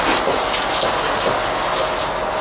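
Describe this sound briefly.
Chalkboard being wiped with a cloth: soft rubbing with scattered light knocks, over a faint steady hum.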